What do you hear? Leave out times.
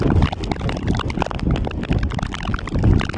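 Heavy rainstorm over a flooded street: rain and wind rushing, with many sharp crackles of rain and gusts hitting the phone's microphone.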